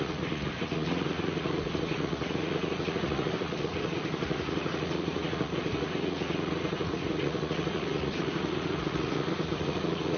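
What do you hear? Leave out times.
Single-cylinder four-stroke engine of a Honda TRX450R quad, freshly rebuilt to 501cc with a stroker crank and big bore kit, running steadily at idle.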